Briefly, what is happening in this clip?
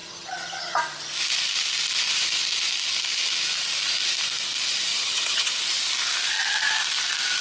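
Small prawns frying in a metal wok over a wood fire.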